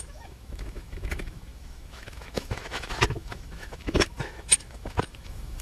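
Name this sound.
hand tool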